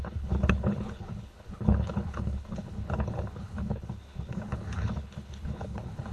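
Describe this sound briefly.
Wind rumbling on a head-mounted camera's microphone in uneven gusts, with scattered sharp clicks and knocks as the player moves.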